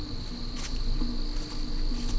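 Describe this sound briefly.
Steady high-pitched chirring of crickets in the woods, with a few sharp ticks scattered through it.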